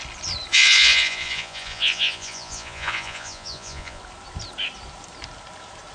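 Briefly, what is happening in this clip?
Loose pearls clattering and rolling against each other and the inside of a freshwater mussel shell as they are poured in and the shell is handled, with water trickling from wet hands.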